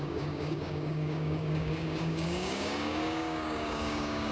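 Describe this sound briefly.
Super stock diesel pulling tractor (a Case IH) running hard at the starting line.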